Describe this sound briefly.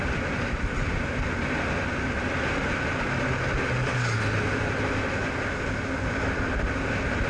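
Honda CBF500 parallel-twin motorcycle being ridden along a town road, its engine running under a steady rush of wind and road noise on a bike-mounted microphone.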